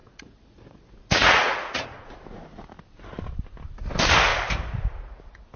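.22 rifle shots: two sharp cracks about three seconds apart, each trailing off briefly, with a faint click between them.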